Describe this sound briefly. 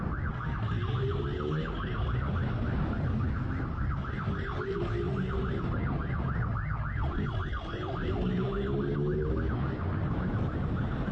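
A siren in a fast, continuous yelp, over a motorcycle engine revving up in three rising pulls and a steady low rumble of wind and road.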